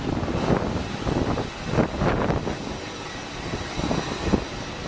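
Airport apron noise at a parked airliner: a steady turbine-like whine over low rumble. Several short thumps come through, about a second, two seconds and four seconds in.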